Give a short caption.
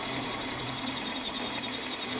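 Cordless drill running steadily as a step bit cuts a hole through the steel side of a flatbed, with a steady high whine.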